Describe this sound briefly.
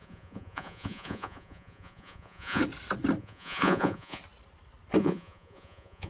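Wood being handled: several separate scraping rubs and knocks.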